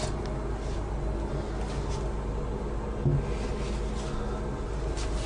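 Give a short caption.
Damp towel wiping and rubbing along a smooth ledge above a toilet tank, a soft scrubbing swish with a few light knocks and taps.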